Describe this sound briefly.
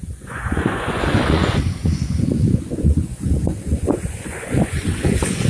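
Ocean surf breaking and washing up the sand.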